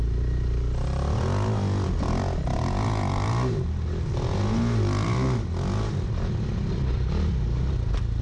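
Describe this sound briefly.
Off-road sidecar outfit's motorcycle engine running hard, revving up and down repeatedly as it climbs and brakes over a rough dirt trail, with rattling from the machine.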